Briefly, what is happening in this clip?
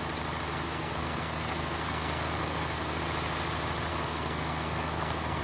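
Sawmill band saw running, a steady low drone with a hiss above it as a large block of wood is fed through.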